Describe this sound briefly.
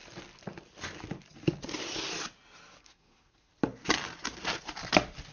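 Plastic packaging bags crinkling and rustling in gloved hands as wrapped parts are lifted out of a box. The crinkling comes in irregular bursts, with a few short pauses.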